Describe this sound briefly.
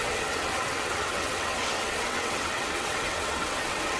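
Steady hiss of water spraying from a hand-held shower head onto hair and into a shampoo basin.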